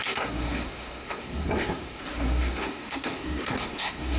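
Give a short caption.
Irregular clicks and knocks as a wooden block is clamped and adjusted in the lever-operated mortising table of a combination woodworking machine.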